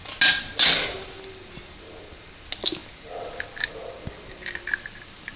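A hen's egg being cracked over a bowl: two sharp taps about half a second apart in the first second, then a few faint clicks as the shell is pulled apart.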